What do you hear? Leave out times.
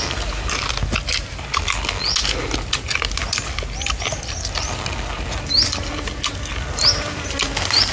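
Sharp scrapes and taps as the charred skin is worked off a fire-roasted chicken held on a stick. A small bird chirps in quick runs of short rising notes several times.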